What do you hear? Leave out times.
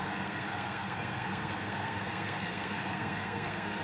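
New Holland FX450 forage harvester running steadily under load, its engine and chopper making a loud, even mechanical noise as it cuts wholecrop and blows it into the trailer.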